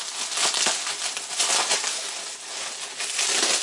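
Plastic bubble wrap crinkling and rustling as it is handled and pulled open, in several loud bursts.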